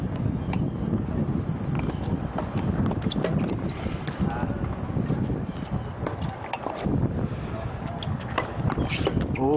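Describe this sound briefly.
Tennis balls struck by rackets in a doubles rally: scattered sharp pops over a steady outdoor background, with indistinct voices mixed in.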